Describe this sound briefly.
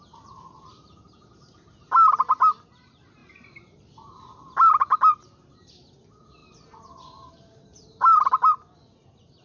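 Zebra dove (perkutut) calling.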